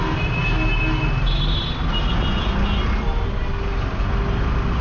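Busy street traffic dominated by the low, steady rumble of a diesel city bus idling close by. Short high tones of horns sound on and off, mostly in the middle, with voices of passers-by underneath.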